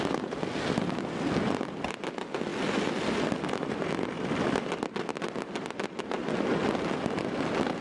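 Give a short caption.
Dense, continuous barrage of fireworks and firecrackers: countless bangs and crackling pops overlapping with no break.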